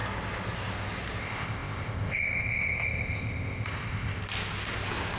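Ice rink sound with a steady low hum. Midway a single steady high whistle tone is held for about a second and a half and cuts off suddenly. About half a second later comes one sharp clack, then a hiss of scraping.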